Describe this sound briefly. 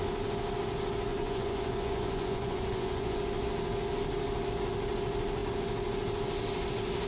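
Steady mechanical hum at one constant pitch, with a few faint ticks.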